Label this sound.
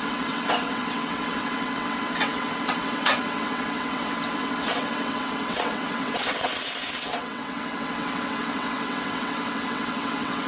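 welder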